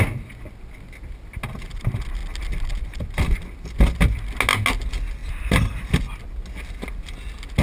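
Schweizer 1-34 glider rolling out over rough grass after landing: a low rumble with sharp knocks and rattles as the airframe bumps over the ground, one just after the start, a cluster about four to five seconds in, and another near the end.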